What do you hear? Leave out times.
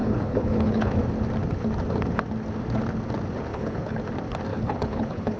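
Heavy supercell thunderstorm rain beating steadily against a window, with many scattered sharp drop ticks.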